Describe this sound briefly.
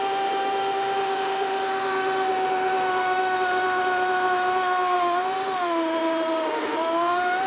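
DeWalt battery-powered chainsaw running and cutting into a large log.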